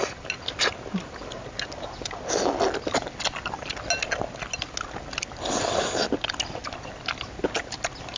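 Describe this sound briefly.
People eating chicken curry: chewing and slurping, with three longer slurps of broth and noodles, and many small clicks of spoons and chopsticks against bowls.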